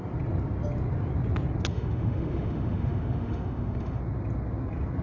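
Steady low road and engine rumble heard from inside a car's cabin while driving at highway speed.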